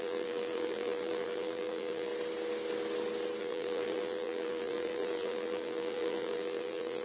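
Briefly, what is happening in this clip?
JetCat PTH-2 kerosene turboshaft turbine of a Vario Alouette II scale RC helicopter running steadily in flight, heard from an onboard camera: a loud rushing hiss with a steady hum of several close tones.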